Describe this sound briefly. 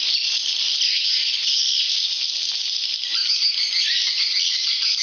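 Swiftlet call recording: a dense, continuous twittering of many high-pitched swiftlet chirps, the kind of looped lure sound played in swiftlet houses to draw the birds in to nest.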